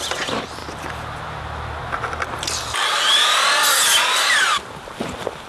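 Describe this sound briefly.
Electric miter saw cutting through a wooden board.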